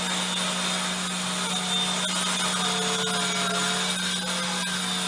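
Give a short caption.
Festool track saw running along its guide rail, cutting the excess off a glued-up wooden panel, heard faintly as a steady hum.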